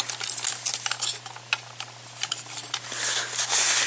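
Hands handling a hard plastic toy robot dog: scattered light clicks and knocks, with a short rustling shuffle about three seconds in.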